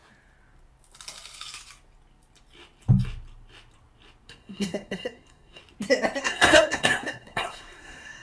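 A person biting and chewing raw onion, then coughing repeatedly in loud bursts in the last few seconds, set off by the raw onion's sharpness. There is a single low thump about three seconds in.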